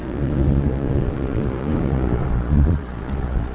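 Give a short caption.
City road traffic: vehicles running past in a steady low rumble, with wind buffeting the microphone.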